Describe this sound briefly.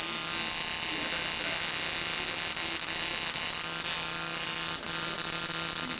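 Spark from an ignition coil marked as bad, driven by a coil tester across a half-inch gap: a steady, high-pitched electric buzz of rapid sparks.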